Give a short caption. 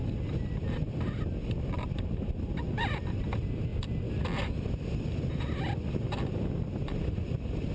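Steady wind rush buffeting the microphone of a rigid-wing hang glider in flight, a loud low rumble.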